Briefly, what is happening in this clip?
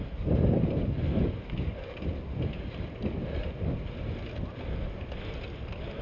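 Wind rumbling on the microphone of a bike-mounted camera as a mountain bike rides a dirt cross-country track, with rattles and knocks from the bike over rough ground.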